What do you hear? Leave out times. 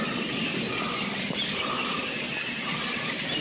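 Cave swallows twittering faintly, a scatter of high chirps.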